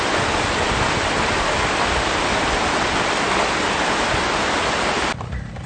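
Heavy rain falling steadily on foliage, a dense even hiss that cuts off abruptly about four and a half seconds in.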